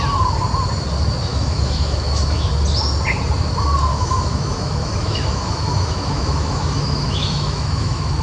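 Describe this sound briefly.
Forest ambience: a steady high-pitched insect drone.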